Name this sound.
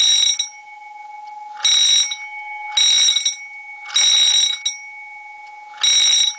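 alarm bell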